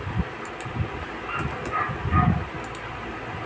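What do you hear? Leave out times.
Typing on a Chromebook laptop keyboard: irregular soft key taps and dull thumps, with a few faint sharp clicks.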